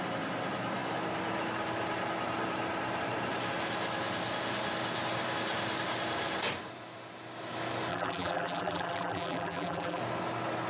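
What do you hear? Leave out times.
Warner & Swasey No. 3 turret lathe running, its 10 HP Reliance electric motor and gearing giving a steady hum with constant whining tones.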